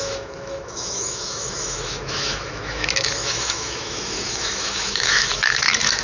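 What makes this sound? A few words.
spray can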